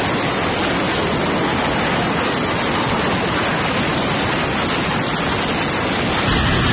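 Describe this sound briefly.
F/A-18 Super Hornet jet engines running on an aircraft carrier flight deck.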